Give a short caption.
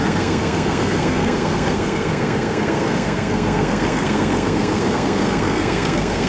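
ALCo diesel locomotive engine chugging hard as the locomotive hauls a train past.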